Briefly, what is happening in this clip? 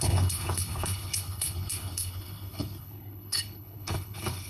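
Wire whisk stirring a milk pudding mixture in a stainless steel saucepan.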